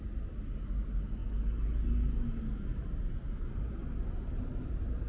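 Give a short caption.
Steady low rumble of city road traffic.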